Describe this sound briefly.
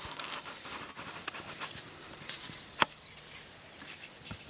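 Insects chirping steadily in an even, rapid high pulse, with irregular rustling of long grass and small knocks as cats dash and pounce through it.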